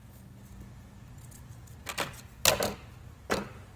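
Three short clatters, starting about two seconds in and the middle one the loudest: scissors and a roll of cloth tape set down on a stainless steel bench.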